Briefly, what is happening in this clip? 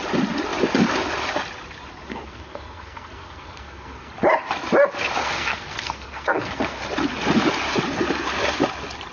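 German Shepherd splashing about in a shallow stream, legs and muzzle churning the water in irregular splashes.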